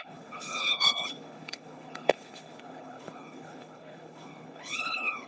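Young kittens mewing: a high-pitched mew about half a second in and another near the end, with faint short mews between. A sharp click comes a little over one and a half seconds in, and a cat's yowl cuts off just after the start.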